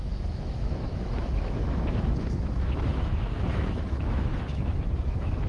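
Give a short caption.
Car driving along a rough, patched asphalt road: steady low road and tyre noise from the moving vehicle, with wind buffeting the camera's microphone.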